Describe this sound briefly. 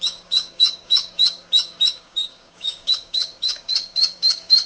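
Duckling peeping.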